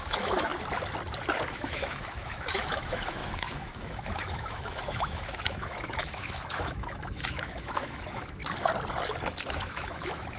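Kayak paddling: water splashing and dripping off the paddle blades and lapping against the plastic hull of a sit-on-top kayak, as scattered small splashes over a steady wash of water.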